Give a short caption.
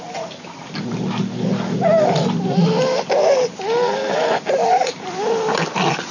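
Japanese Akita whining, a long run of short, wavering high-pitched whines, with a few sharp clicks among them.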